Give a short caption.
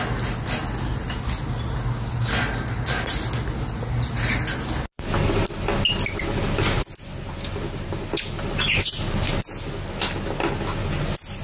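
Caged lovebirds making short high chirps and squeaks at irregular intervals over a steady low background hum, with light rustling.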